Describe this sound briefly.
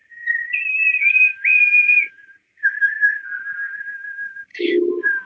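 A pet European starling whistling a long string of mimicked whistle phrases, with sliding and held notes, broken by a few short low notes.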